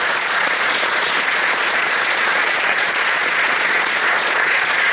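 Small audience clapping, a steady, even round of applause.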